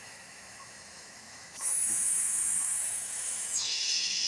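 A woman's controlled exhale through pursed lips and teeth: a quiet inhale, then about two seconds in a loud, steady hiss that drops lower in pitch a little before four seconds in, turning from a sharp 'sss' into a softer 'shh'. It is the long engaged exhale of a paced core-breathing crunch drill.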